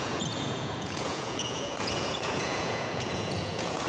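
Badminton rally: several sharp racket strikes on the shuttlecock, roughly one a second, with short high-pitched squeaks of shoes on the court floor between them.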